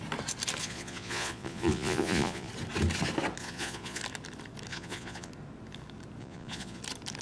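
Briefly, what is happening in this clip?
Clear plastic packaging crinkling and rustling as it is handled and pulled out of a box, with irregular crackles and light taps.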